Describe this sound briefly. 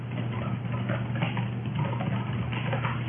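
Typing on a computer keyboard: faint, irregular key clicks over a low steady hum.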